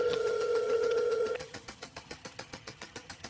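Telephone ringback tone, heard as the call rings out at the other end: one steady ring about two seconds long that then stops.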